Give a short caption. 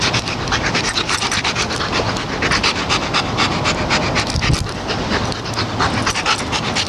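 A dog rolling on its back on asphalt, its fur and harness scraping against the rough surface in a fast, gritty rasping, with panting.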